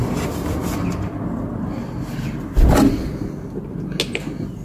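Hand-work noise from screws being taken out of a plastic car heater box on the firewall, with one knock about three seconds in and a small click about a second later.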